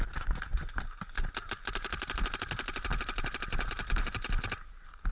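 Paintball marker firing a rapid string of shots, about a dozen a second, for roughly three seconds, then stopping abruptly. Before that, running footsteps and the knocking of gear as the player moves.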